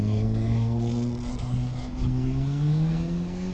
Soundscapes > Urban
Car passing street preacher, reving. Recorded on portable audio recorder (raw audio)